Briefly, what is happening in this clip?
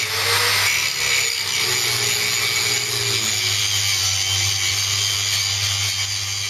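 Angle grinder cutting into the steel bearing race on a Land Rover Series front half shaft, grinding nearly through it so that the race splits off.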